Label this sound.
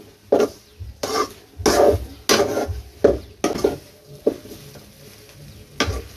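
spatula and pan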